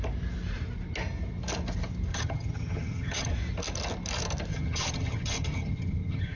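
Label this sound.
wrench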